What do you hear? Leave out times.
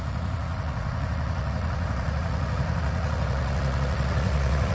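Deutz D 4006 tractor's air-cooled three-cylinder diesel running steadily while pulling a hay tedder.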